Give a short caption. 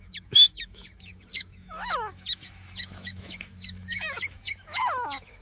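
Grey francolin calling.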